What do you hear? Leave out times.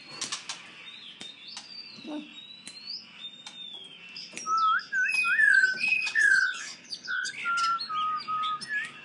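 A caged songbird singing.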